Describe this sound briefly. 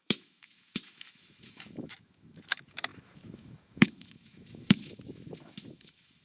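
Rifle shots from several shooters on a firing line, fired at uneven intervals and at varying loudness.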